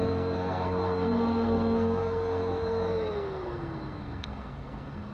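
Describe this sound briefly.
Blade 450 X electric RC helicopter in flight, its motor and rotor giving a steady whine that holds one pitch for most of the time.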